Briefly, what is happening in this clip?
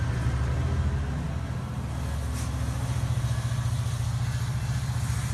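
Amtrak Pacific Surfliner train rolling slowly through a station: a steady low diesel rumble, with hissing noise from the moving cars swelling a few times.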